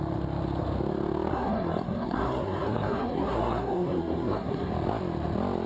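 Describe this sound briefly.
Racing ATV's engine heard on board under hard riding, its pitch rising and falling constantly with throttle and gear changes.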